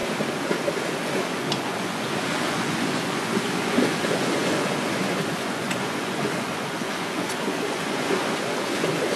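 Steady outdoor rushing noise with a few faint sharp clicks.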